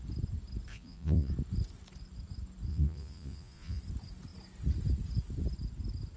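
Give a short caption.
Crickets chirping: a steady high trill with a softer, evenly repeated chirping under it. Irregular low rumbles run beneath.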